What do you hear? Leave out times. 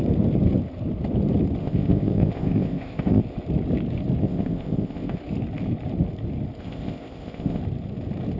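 Mountain bike rolling over a rough dirt trail: a low, fluctuating rumble of wind buffeting the microphone and tyres on dirt, with frequent knocks and rattles from the bike over bumps.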